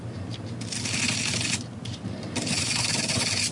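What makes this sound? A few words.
rubbing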